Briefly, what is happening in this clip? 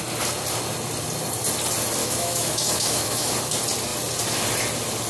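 Shower running steadily, its spray splashing onto a person in a tiled stall.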